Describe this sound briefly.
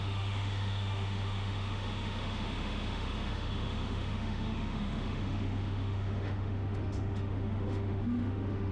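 Diesel engine of a septic vacuum truck idling steadily with a constant low drone.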